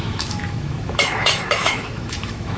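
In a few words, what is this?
cutlery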